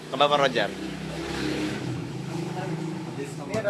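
A motor vehicle's engine running steadily, with a brief rush of noise in the middle, after a short shout about half a second in.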